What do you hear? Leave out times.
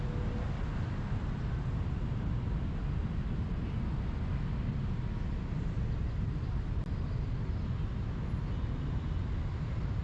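Road traffic from cars and motorcycles passing, a steady low rumble throughout.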